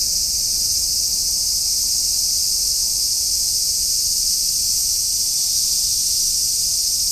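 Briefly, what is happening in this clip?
Continuous chorus of insects, a steady high-pitched shrilling that holds without a break.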